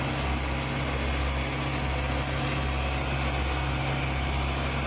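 Diesel engine of a Cat CS10 GC single-drum soil compactor running steadily as the roller drives along, a continuous low hum under an even engine hiss.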